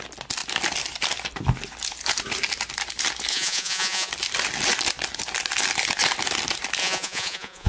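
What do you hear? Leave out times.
Foil trading-card packs being handled and torn open.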